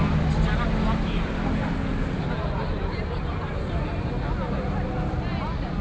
中正區幸福里, Taipei City - Street Forum
Walking through the site in protest, Traffic Sound, People and students occupied the Legislature, A group of students and university professors sitting in the park solidarity with the student protest movement
Binaural recordings
Taipei City, Taiwan, 21 March 2014